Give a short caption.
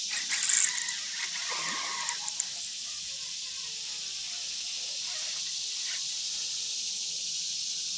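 Steady, high-pitched drone of a summer insect chorus.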